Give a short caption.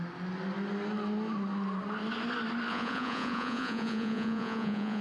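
Suzuki Swift rally car's engine revving hard, its pitch climbing and dropping again and again through gear changes and corners, with tyres squealing as the car slides around the course.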